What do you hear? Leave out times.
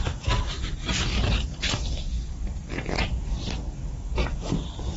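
Cardboard packaging and paper inserts being handled.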